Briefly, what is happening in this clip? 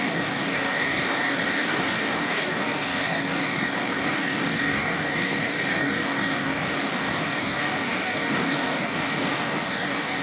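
Crane truck's engine running steadily to power the truck-mounted knuckle-boom crane as it lifts a load.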